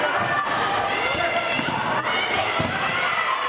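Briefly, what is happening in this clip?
Basketball game sound in a gym.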